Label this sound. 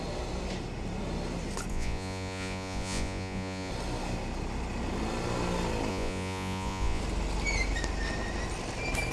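engine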